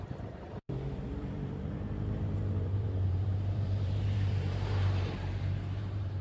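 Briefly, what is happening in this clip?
Vehicle engine and road noise while driving, steady throughout.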